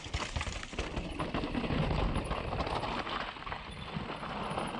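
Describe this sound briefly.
Mountain bike riding down a rocky trail with steps: a fast, uneven run of knocks and rattles from the tyres and bike going over rock.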